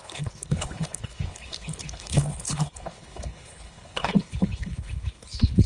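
Wire whisk clicking and scraping against a glass bowl, beating a thick, sticky paste of honey, oil and jujube flour. A low rumble comes in about five and a half seconds in.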